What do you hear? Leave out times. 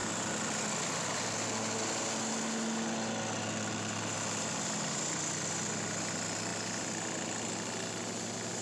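Riding lawn mower running steadily under load as it chops fallen leaves, its engine hum and blade hiss swelling a little as it moves about.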